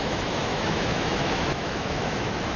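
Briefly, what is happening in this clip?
A steady, loud rushing noise with no distinct tones or clicks.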